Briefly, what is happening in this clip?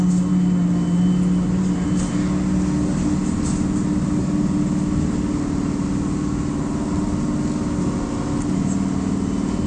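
Trolleybus running, heard from inside the passenger cabin: a steady electric hum with tyre noise on a wet road, and a few short clicks and knocks.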